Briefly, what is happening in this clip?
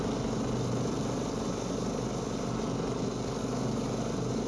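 Small engine of a homemade single-ski snow scooter running steadily under way.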